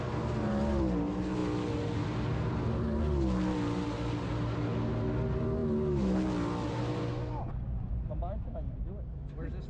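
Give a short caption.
Race car engines on the dirt oval, their pitch repeatedly rising and falling as they accelerate down the straights and back off for the corners.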